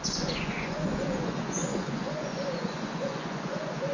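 Outdoor birdsong: a pigeon cooing over and over in short arched calls, with a few high chirps from small birds near the start and about two seconds in, over a steady low background hum.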